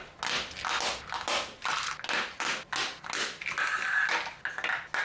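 Small plastic pill cases and a weekly pill organiser clicking and clattering as they are handled on a countertop: a quick, irregular run of sharp plastic clicks and knocks, about three a second.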